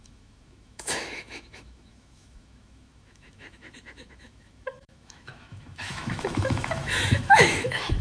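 Small dog panting and breathing, faint at first and growing louder about five and a half seconds in as it comes close to the microphone.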